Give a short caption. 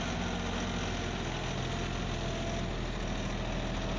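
Tractor engine running steadily while its front loader carries a round hay bale.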